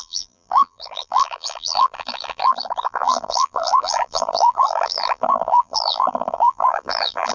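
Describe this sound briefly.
White-breasted waterhen chicks calling for the mother bird.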